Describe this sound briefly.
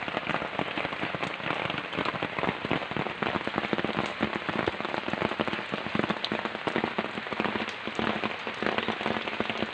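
Heavy rain falling steadily, a dense patter of countless drops.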